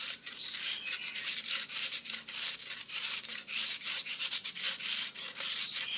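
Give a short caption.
Raw peeled potato grated on a stainless steel grater.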